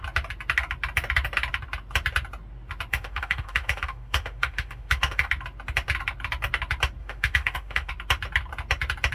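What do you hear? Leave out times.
Steady typing on a modded Keychron K6 mechanical keyboard with Feker Matcha switches and Akko Wave ASA keycaps, its case dampened with a silicone pour and PE foam: a dense run of keystrokes broken by a few short pauses.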